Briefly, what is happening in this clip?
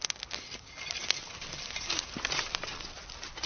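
Hot embers and coals being shovelled onto the lid of a cast-iron Dutch oven: a small spade scraping and tipping coals that clink and crackle.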